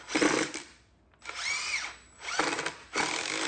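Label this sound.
impact driver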